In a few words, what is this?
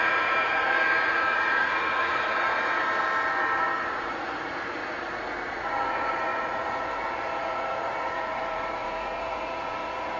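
model train horn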